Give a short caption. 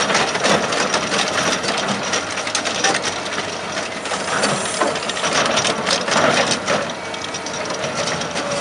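Excavator-mounted hydraulic drum cutter grinding into a rock face: continuous mechanical grinding and crunching of stone, broken by many sharp cracks.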